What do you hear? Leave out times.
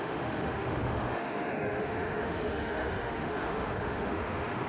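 Jet engines of a taxiing Airbus A340-600, its four Rolls-Royce Trent 500 engines at taxi power: a steady whine over a low rumble.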